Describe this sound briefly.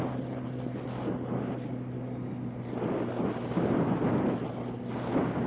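Motorbike engine running at a steady cruise with a constant low hum.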